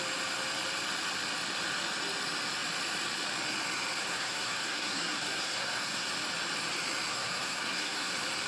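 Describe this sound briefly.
Small handheld gas torch burning with a small blue flame, a steady hiss, as it heats a typewriter type slug for resoldering.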